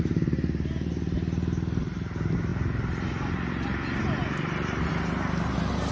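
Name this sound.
vehicle engine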